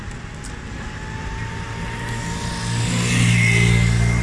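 A motor vehicle's engine running close by in street traffic, its low steady hum growing louder to a peak about three and a half seconds in.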